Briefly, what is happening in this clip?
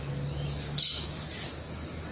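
Small wild birds chirping in short, high calls several times.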